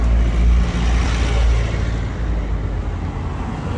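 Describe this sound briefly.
Street traffic: cars passing by on the road one after another, each swelling and fading, about three passes, over a steady low rumble.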